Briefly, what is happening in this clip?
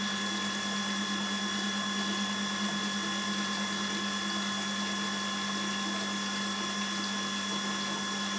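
Electric pump of a radiator-flushing machine running steadily with a constant hum, while sludge-blackened flush water pours from the discharge hose into a toilet bowl.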